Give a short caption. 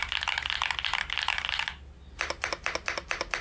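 Typing on a 60% mechanical keyboard with lubed KTT Macaron Blue tactile switches, cherry-profile keycaps and case and plate foam in an aluminium tofu-style case.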